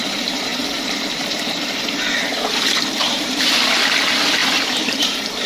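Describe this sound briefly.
Rice being washed by hand in a steel tray.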